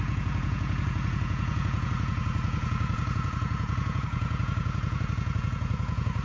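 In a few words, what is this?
motorcycle engine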